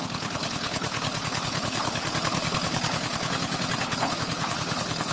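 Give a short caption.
Single-cylinder stationary diesel engine running with rapid, even exhaust beats as it is turned down to run slowly.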